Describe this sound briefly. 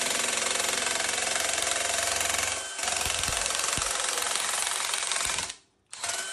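Cordless drill driving a double-head nibbler attachment as it punches through 25 gauge sheet metal with a rapid mechanical chatter.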